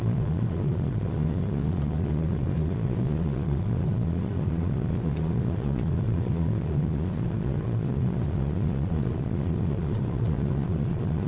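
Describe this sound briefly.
Steady low rumble of an Airbus A330's engines and airflow heard inside the passenger cabin as the airliner descends on approach to land.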